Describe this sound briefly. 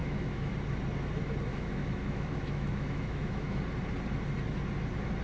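Car engine idling, heard from inside the cabin as a steady low hum.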